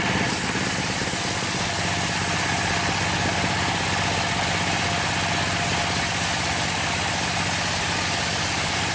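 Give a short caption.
Dompeng (Dongfeng-type) single-cylinder diesel engine running steadily, driving a homemade table circular saw that rips long timber planks.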